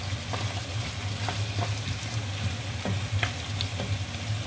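Pieces of meat sizzling in oil in a frying pan as they brown, stirred with a wooden spatula that gives light scrapes and taps against the pan now and then. A steady low hum runs underneath.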